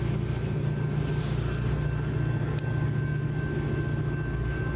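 Coaster commuter train's F40PHM-2C diesel locomotive running as the train pulls out, a steady low drone with one sharp click about three seconds in.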